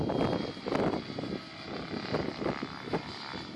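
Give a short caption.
GAUI X7 electric RC helicopter flying at a distance, its rotor and motor giving a faint steady whine. Irregular gusts of wind on the microphone are louder than the helicopter throughout.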